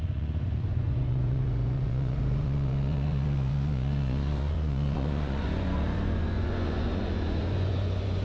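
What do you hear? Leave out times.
Polaris ATV engine running while riding, its pitch rising and falling repeatedly as the throttle opens and eases off.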